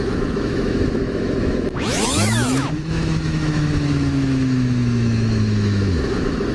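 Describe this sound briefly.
BMW S1000RR inline-four engine heard from the bike's own camera.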